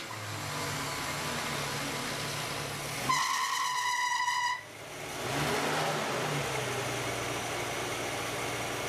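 1965 Ford Falcon's inline-six engine running just after starting, its valve lash freshly adjusted. The revs rise briefly about five seconds in, then it settles to a steady idle. A steady high beep sounds for about a second and a half, about three seconds in.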